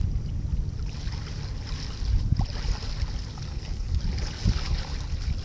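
Wind rumbling on the microphone over water lapping and splashing lightly against a kayak's hull, with scattered small ticks.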